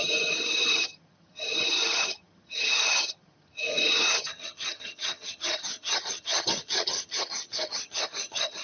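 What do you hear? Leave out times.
Hand abrasion on an old knife.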